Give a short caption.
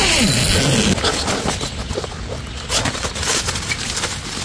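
An animal calling.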